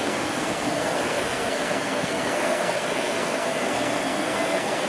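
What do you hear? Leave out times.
Steady outdoor rushing noise with a constant machine hum underneath.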